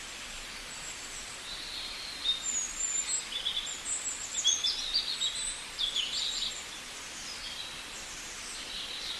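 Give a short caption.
Small birds chirping and trilling, with many short calls and quick trills overlapping over a faint steady hiss.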